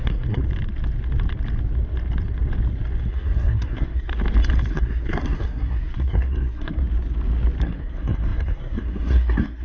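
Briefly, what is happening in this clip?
Mountain bike riding along a dirt singletrack: steady tyre and trail noise under a heavy wind rumble on the camera's microphone, with occasional knocks and rattles from the bike over bumps.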